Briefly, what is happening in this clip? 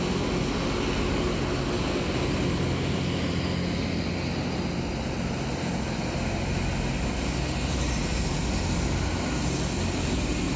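Loram RG-404 rail grinder at work: a steady, loud mechanical drone, an engine hum under a wide hiss.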